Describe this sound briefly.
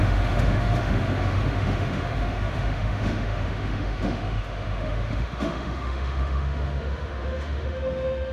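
GWR Class 150 Sprinter diesel multiple unit pulling away and running past.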